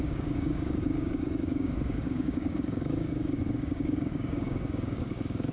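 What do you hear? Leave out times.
Kawasaki KLX 250's single-cylinder four-stroke engine running under way at a steady speed.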